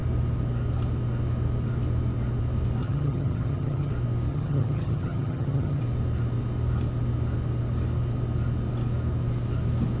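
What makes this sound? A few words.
machine hum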